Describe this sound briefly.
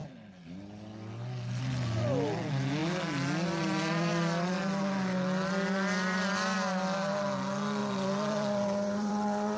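Engines of several bump and run cars revving and easing off as they race round a dirt track, their pitches rising and falling over one another above a steady low drone.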